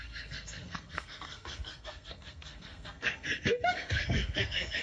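A person laughing in quick rhythmic bursts, breathy and held in at first, then breaking into louder open laughter about three seconds in.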